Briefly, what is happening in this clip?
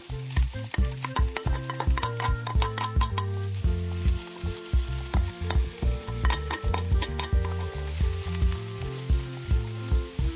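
Diced peppers, onion and garlic sizzling as they fry in olive oil in a frying pan, stirred with a wooden spoon that clicks and scrapes against the pan.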